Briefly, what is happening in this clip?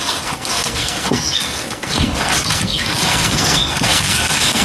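Rustling and light knocks as dry straw bedding and wooden rails are handled, with scattered short, high chirps.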